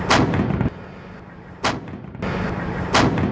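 Three heavy tank-cannon shots about a second and a half apart, each a sharp blast with a short rumbling tail, over a steady low hum. The sound cuts off suddenly just before the end.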